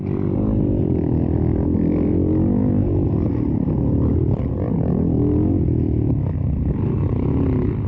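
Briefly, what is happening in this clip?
Motocross bike engine at full race pace, revving hard and dropping back again and again through gear changes and corners.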